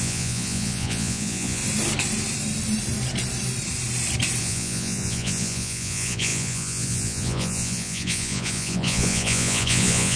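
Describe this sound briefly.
Aerosol spray can spraying clear coat.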